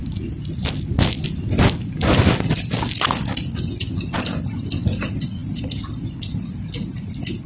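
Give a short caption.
Young hedgehogs foraging in dry leaf litter.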